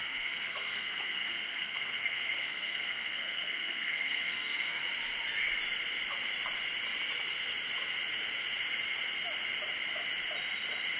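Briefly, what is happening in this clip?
A dense, steady chorus of calling animals in two high pitch bands, unbroken throughout.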